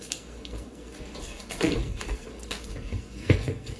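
Slime being handled and kneaded by hand, giving scattered faint clicks and sticky pops, with a couple of duller knocks about two and three and a half seconds in.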